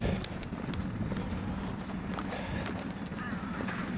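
A distant tractor engine running steadily as a low drone, with footsteps on a gravel path over it.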